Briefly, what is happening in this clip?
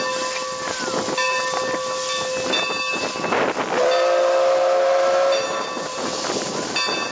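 California Western steam locomotive No. 45 hissing steam as it moves.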